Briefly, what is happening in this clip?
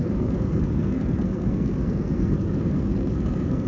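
Airbus A321-231's IAE V2500 turbofan engines spooling up to takeoff thrust, heard from inside the cabin over the wing.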